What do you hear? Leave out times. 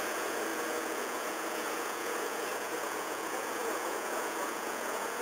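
HB-E300 diesel-hybrid railcar standing at the platform with its diesel generator engine and cooling fans running, a steady, unchanging drone.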